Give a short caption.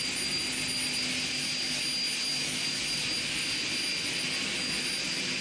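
Aluminium corner crimping press running with a steady hum.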